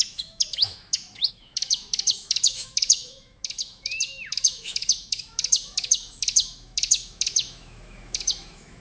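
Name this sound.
prinia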